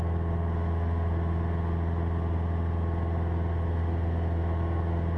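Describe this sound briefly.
Cessna 172SP's four-cylinder Lycoming IO-360 engine and propeller running steadily, heard inside the cabin.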